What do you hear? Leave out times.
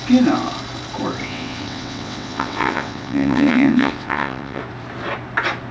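Garlic being smashed and peeled on a wooden cutting board: a few separate sharp knocks over a steady low hum, with brief mumbled words now and then.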